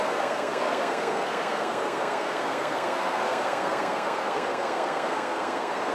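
Whitewater rapids on a rocky river rushing steadily, heard close up from a kayak sitting in the current.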